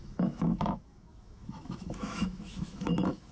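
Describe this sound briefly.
Hand tools working a wooden axe handle.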